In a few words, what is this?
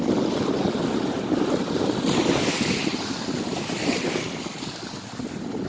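sea waves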